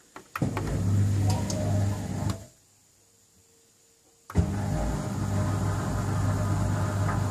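A Miele dishwasher starts its Eco cycle. A few light clicks from the Start button are followed by a pump motor humming steadily for about two seconds. It stops, then starts again about two seconds later and keeps running.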